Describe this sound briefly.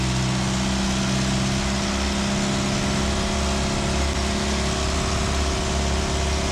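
Outrigger boat's engine idling with an uneven low chug.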